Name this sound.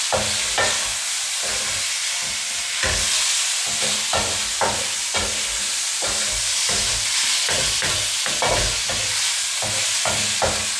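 stir-frying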